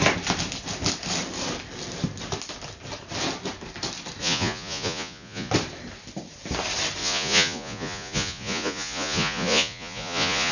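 Scissors cutting and scraping through packing tape on a cardboard box, with repeated short tearing and scraping noises and a brief pause about halfway through. Near the end, cardboard flaps and plastic-wrapped packaging rustle as the box is opened.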